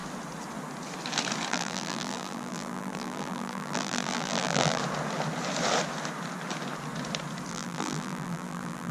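Steady rustling hiss of wind outdoors, broken by scattered crackles and scuffs, the busiest about three and a half to five and a half seconds in.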